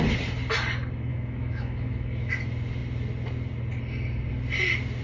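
A brief loud thud just after the start, then the steady low hum of a spinning ceiling fan, with a faint short rustle near the end.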